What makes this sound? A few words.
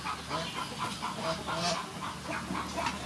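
chicken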